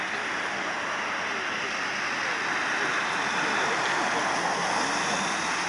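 Four-engined Boeing 747 jumbo jet's engines running on the runway, a steady rushing jet noise that swells slightly midway.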